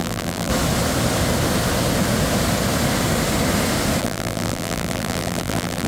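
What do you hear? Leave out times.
Waterfall cascades pouring into a pool, a steady rush of falling water.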